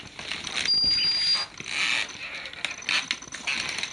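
Handheld metal detector giving a steady high beep of under a second about a second in, with a fainter high tone near the end, over clicks and rustling from the device being handled.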